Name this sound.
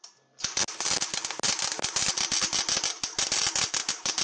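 welding arc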